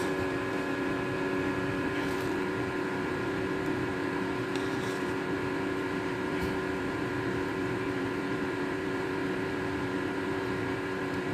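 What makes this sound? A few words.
paper leaflet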